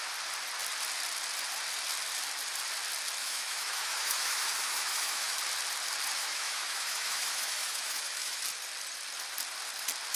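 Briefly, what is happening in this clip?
Steady rushing noise of a bicycle riding along a paved path, tyres on asphalt and air rushing past, heard from a camera mounted on the bike.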